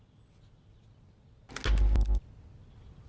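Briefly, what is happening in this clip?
A stovetop kettle whistle rising steadily in pitch and getting louder.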